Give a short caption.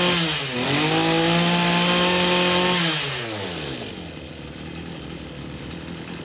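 Tanaka 25 cc petrol brush cutter (34 mm bore) revved repeatedly by its throttle trigger.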